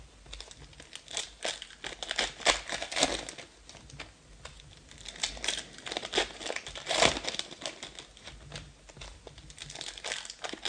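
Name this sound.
card pack wrapper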